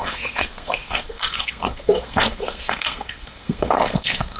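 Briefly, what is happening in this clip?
Close-miked biting and chewing of crispy fried churros: a steady run of crunches and crackles.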